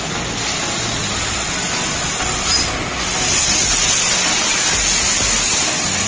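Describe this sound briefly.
Senfeng fiber laser cutter cutting metal plate: a steady hissing rush from the cutting head.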